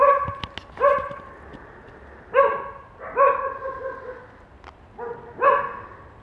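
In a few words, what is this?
dog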